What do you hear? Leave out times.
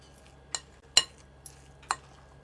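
A metal spoon stirring thick, coarse-ground chana dal batter in a glass bowl, mostly faint.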